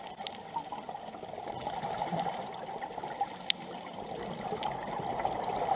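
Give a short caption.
Muffled underwater ambience picked up by a submerged camera.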